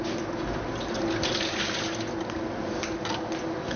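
Spoons scraping and clicking against stainless steel bowls as cottage cheese and grated cheese are stirred together, over a steady background hum.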